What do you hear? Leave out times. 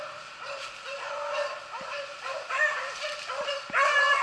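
Several hunting beagles baying and yelping in a rapid, overlapping chorus, the pack giving tongue as it runs a rabbit trail.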